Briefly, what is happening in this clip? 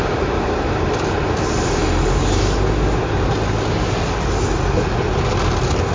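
Steady cabin noise of a Hyundai Stargazer MPV driving slowly, a low rumble of engine and tyres.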